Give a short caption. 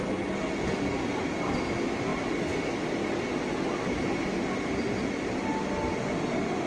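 Vande Bharat Express electric trainset rolling past along the platform: a steady rumble of wheels and running gear with a low hum underneath.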